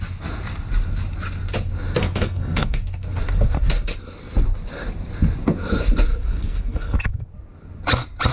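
Rustling and knocking of an airsoft player moving with his gear, over a steady low rumble, with many irregular sharp clicks. Two sharp cracks close together come near the end.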